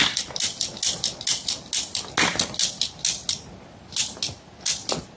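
Dollar-store toy cap gun's trigger clicked over and over without caps firing, about four to five sharp clicks a second with a short pause a little past the middle.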